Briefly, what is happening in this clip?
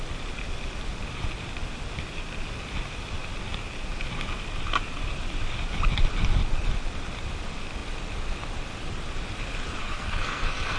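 Wind buffeting the action camera's microphone over the rumble of mountain-bike tyres rolling on a rough dirt road, with a faint steady high buzz and a few light rattles or ticks.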